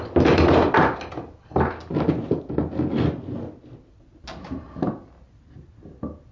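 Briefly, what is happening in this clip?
Steel pipe clamps being laid out and shifted on a wooden workbench, with iron pipes and clamp heads clattering and knocking against the bench, and a hardwood board set down onto them.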